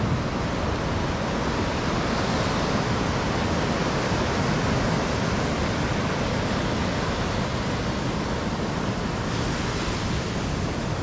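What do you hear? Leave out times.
Ocean surf breaking and washing up a sandy beach, a steady rush of noise.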